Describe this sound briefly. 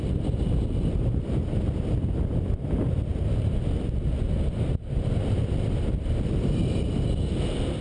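Wind from a paraglider's flight buffeting the camera microphone: a steady low rumble of rushing air.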